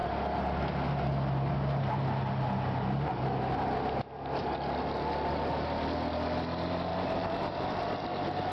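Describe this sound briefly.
Mototaxi's small engine running under way in traffic, heard from inside the cab.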